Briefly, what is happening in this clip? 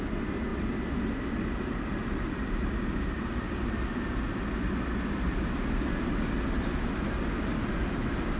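Alstom Citadis 302 light-rail tram running through an underground station: a loud, steady rumble of wheels on rail under the high whine of its traction motors.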